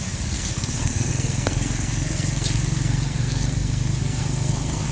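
A low, steady hum, like a distant motor running, with a few faint clicks.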